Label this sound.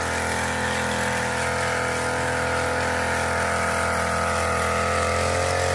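sprayer engine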